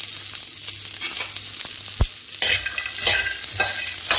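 Black chickpeas dry-roasting in a pan without oil: a steady sizzle, with a spatula stirring and scraping them across the pan in repeated strokes from about halfway through. A single dull knock comes just before the scraping starts.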